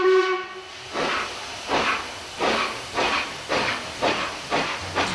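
Steam locomotive's whistle sounding a steady note that stops about a second in, then the exhaust chuffing in a regular beat, about three chuffs every two seconds, as the locomotive hauls its train of coaches.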